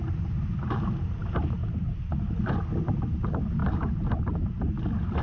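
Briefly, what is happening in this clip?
Whitewater rapids of a river in high flow (430 m³/s) rushing loudly around a kayak, with frequent short splashes from the paddle and waves. Wind and water buffet the camera microphone, giving a heavy low rumble.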